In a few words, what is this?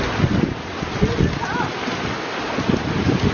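rain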